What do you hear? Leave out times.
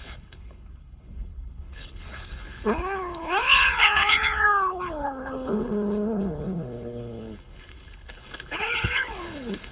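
Calico cat giving a long, wavering meow that slides down into a low, drawn-out grumble.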